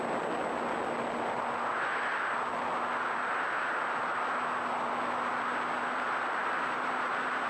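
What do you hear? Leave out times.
Flyzone Switch RC plane's electric motor and propeller running steadily in flight, heard from on board as a steady hum under loud wind rush over the microphone.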